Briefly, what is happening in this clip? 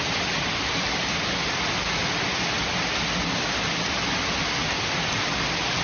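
Steady rain falling: an even hiss with a fine patter of drops, holding the same strength throughout.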